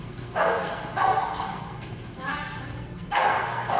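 Bulldog barking a few times in short bursts.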